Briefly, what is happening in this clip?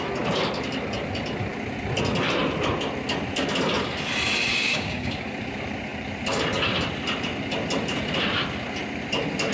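Tilt-deck truck running steadily as it backs its tilted bed against a steel shipping container.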